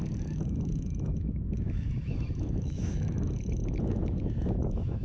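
Wind buffeting the microphone: a steady, loud low rumble with no clear pitch.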